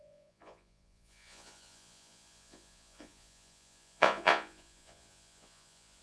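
A bell-like ding fades out, then light clicks and two sharp knocks about four seconds in as a drinking glass is handled and set down on a glass-topped table.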